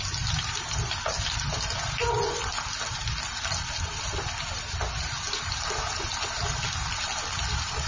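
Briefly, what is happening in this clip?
Battered chicken feet deep-frying in hot oil in a pan.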